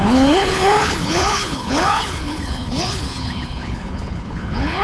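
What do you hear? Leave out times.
Electric RC cars' brushless motors whining, the pitch sliding up and down again and again as they accelerate and brake, with bursts of tyres scrabbling on gravel.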